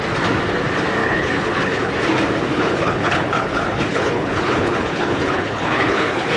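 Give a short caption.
Intermodal container wagons of a long freight train rolling past, wheels clicking irregularly over the rail joints against a steady rumble.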